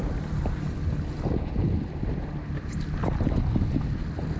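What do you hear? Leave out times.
Jet ski engine running at idle with a steady low hum, wind buffeting the microphone, and scattered short knocks and splashes of water against the hull.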